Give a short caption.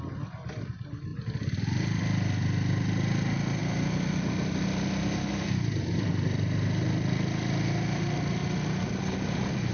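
Motorcycle engine running steadily under way, with wind rushing over the microphone.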